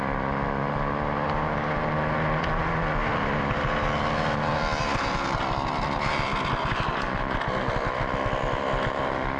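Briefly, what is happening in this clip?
Onboard sound of a KTM dirt bike's engine racing at wide-open throttle on ice, its note climbing and dropping again and again, with wind rushing over the helmet camera and other race bikes running close by.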